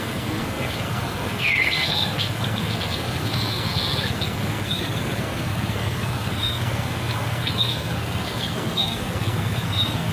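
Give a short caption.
Birds calling.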